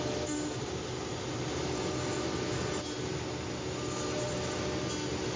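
CNC router spindle running with its end mill cutting into a solid wood block: a loud, steady machine noise with a few held tones over the hiss of the cut, even throughout.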